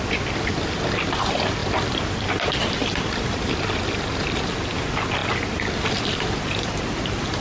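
Close-up eating sounds of a person chewing ramen noodles: scattered small wet mouth clicks over a steady background hiss, with one sharp click about two and a half seconds in.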